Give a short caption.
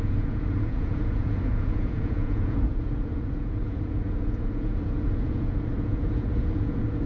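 Steady road noise inside a car at highway speed: a low rumble of tyres on concrete and engine, with a constant hum.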